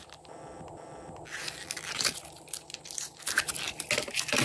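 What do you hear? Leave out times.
Hands working slime and its plastic containers: pink slime squeezed out, poured and stretched.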